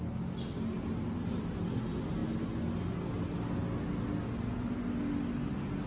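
Steady low background rumble with a faint low hum running under it.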